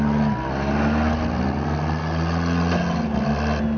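Demolition derby car engines revving hard, pitch climbing, holding and dropping several times as the wrecked cars push against each other.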